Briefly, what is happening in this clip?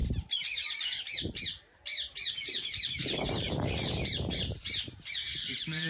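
A crowd of caged birds in an aviary, finches among them, calling all at once.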